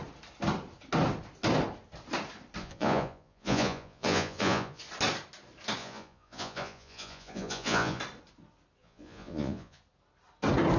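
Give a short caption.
Hammer blows on wooden wall framing as a window opening is demolished.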